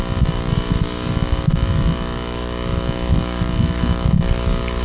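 Irregular low thumps and rumbles of a handheld microphone being handled, several a second, over a steady electrical hum from the sound system.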